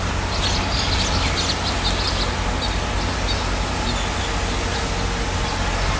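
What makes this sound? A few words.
bird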